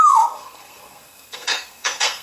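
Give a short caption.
African grey parrot giving one short arched whistle.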